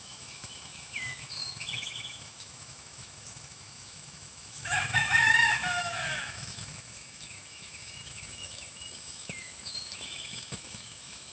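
A rooster crows once, about four and a half seconds in, a single call under two seconds long that drops in pitch at the end. Faint short chirps come twice, over a thin steady high tone.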